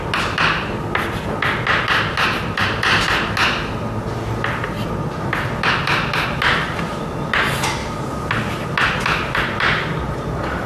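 Chalk writing on a blackboard: irregular sharp taps of the chalk striking the board, mixed with short scratchy strokes, coming in quick clusters with brief pauses between.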